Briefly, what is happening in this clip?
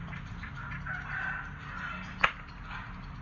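Knife cutting bell peppers.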